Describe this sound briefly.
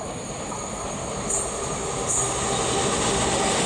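CrossCountry Voyager diesel multiple unit passing at speed: engine and wheel noise builds as it approaches.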